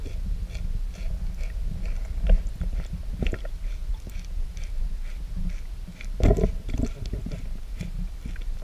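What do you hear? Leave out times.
Underwater sound through a submerged camera: a steady low rumble with irregular clicks and knocks scattered throughout.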